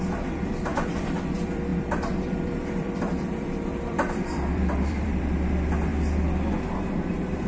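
Cabin noise of a BredaMenarinibus M240 city bus on the move: the steady low drone of its Mercedes OM906 LA six-cylinder diesel and road rumble, with scattered rattles and clicks from the body and fittings. The low rumble grows louder for about two seconds just past the middle.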